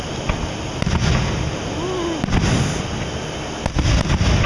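Aerial firework shells bursting: sharp bangs about a second in and again around two and a half seconds, then two close together near the end, with a low rumble between them.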